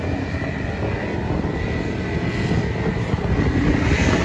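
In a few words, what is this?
race car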